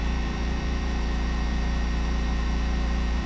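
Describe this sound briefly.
Electric heat gun running, its fan blowing with a steady rushing noise, a strong low hum and a faint high whine.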